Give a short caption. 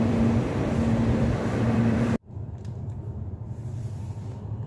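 Daikin VRV IV outdoor unit running in its forced test operation.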